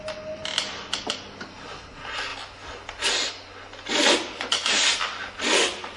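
Rustling and rubbing noises: a few light clicks near the start, then several short rasping bursts in the second half.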